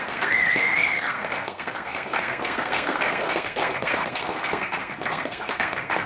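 Audience applauding and clapping, with one high whistle about half a second in.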